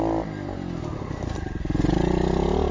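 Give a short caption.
Pit bike engine revving up and down as it is ridden off-road.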